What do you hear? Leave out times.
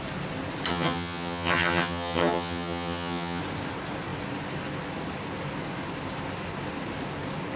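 Minced-meat stuffing sizzling steadily in a stainless steel frying pan over turned-down heat.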